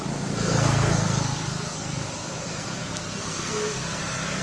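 A motor vehicle's engine droning, growing louder to a peak about a second in and then settling to a steady lower level.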